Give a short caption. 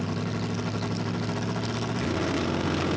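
Small-tire drag racing cars' engines held at steady revs on the starting line.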